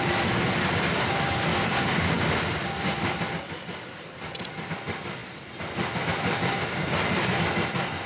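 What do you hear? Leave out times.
A freight train of empty container flat wagons rolling past, its wheels clattering over the rail joints in a steady clickety-clack over a continuous rumble.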